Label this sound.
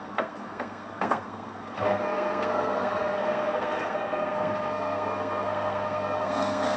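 lathe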